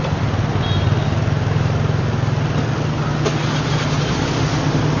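Steady low hum of a motor vehicle engine idling close by, over the noise of street traffic.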